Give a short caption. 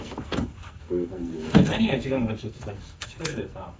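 Men talking and laughing casually, with a few light clicks in between.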